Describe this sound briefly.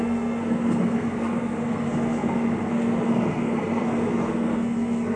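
Jakarta airport rail link electric train running, heard from inside the carriage: steady running noise with a constant low hum.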